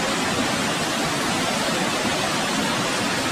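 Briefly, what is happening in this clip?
Dettifoss waterfall: a steady, loud rush of a massive volume of water plunging into its gorge, an even unbroken noise with no change from start to end.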